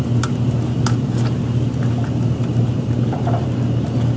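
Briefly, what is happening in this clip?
Scattered small clicks and ticks of plastic and wire being handled as a crimped terminal is pushed into a door-harness wiring connector, over a steady low hum.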